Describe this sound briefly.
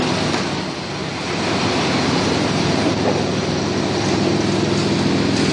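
Spindleless rotary veneer peeling lathe running, a loud steady machine noise with a motor hum.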